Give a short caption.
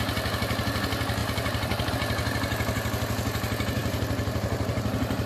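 Changchai single-cylinder diesel engine of a walk-behind power tiller running steadily while the tiller works, a fast, even chugging.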